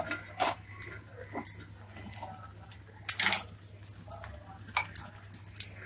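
Egg omelette frying in oil on a flat griddle (tawa): scattered, irregular pops and crackles of spattering oil, with a louder burst of them about three and a half seconds in.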